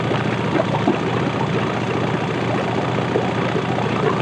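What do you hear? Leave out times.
Boat motor running steadily at trolling speed.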